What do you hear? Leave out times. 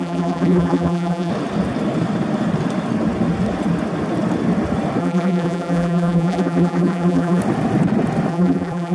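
Wind buffeting the microphone in uneven gusts, with a faint steady hum underneath.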